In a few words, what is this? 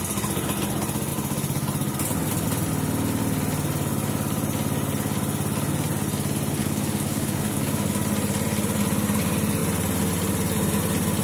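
small engine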